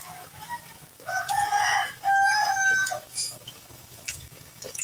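A rooster crowing once, faint, one call lasting about two seconds.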